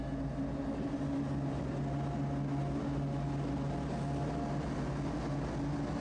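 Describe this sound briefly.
Canadian Pacific diesel freight locomotives passing close by with a steady engine drone.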